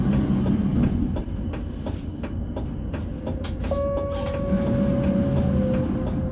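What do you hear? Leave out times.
Inside a city tram's cab: a steady low rumble with scattered clicks and rattles.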